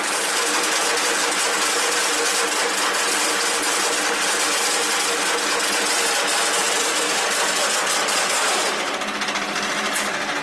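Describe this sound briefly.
1K62 screw-cutting lathe running under power, a steady mechanical din with constant hum tones from its geared headstock.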